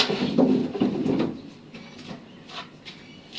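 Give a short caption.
A small refrigerator is opened and someone rummages inside it: scattered knocks and clatters.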